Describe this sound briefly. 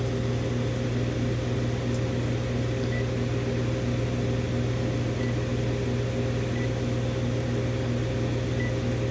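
Steady low hum throughout.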